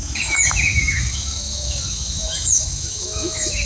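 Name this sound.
birds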